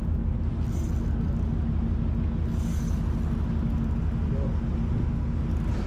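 A boat's engine running steadily: a low, even rumble with a hum.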